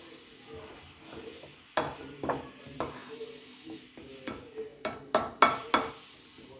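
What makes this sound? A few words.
spoon and bowl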